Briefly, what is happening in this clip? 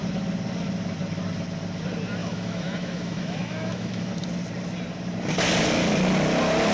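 Garden tractor engine pulling a weight-transfer sled.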